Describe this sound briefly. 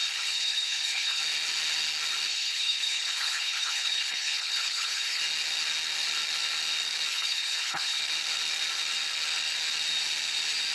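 Angle grinder running steadily.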